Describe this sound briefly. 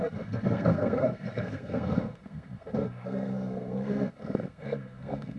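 Brown bear cubs suckling from their mother, making the rapid, buzzing nursing hum bears give while feeding.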